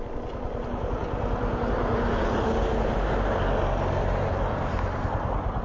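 Royal Enfield Himalayan motorcycle riding along with its single-cylinder engine running steadily under a low rumble of road and wind noise; a rushing noise swells in the middle and eases off again.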